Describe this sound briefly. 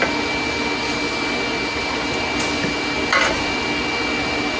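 Steady mechanical hum of a workshop machine, with a few sharp metallic clicks and knocks as a KW coilover strut is handled and seated into a car's front suspension.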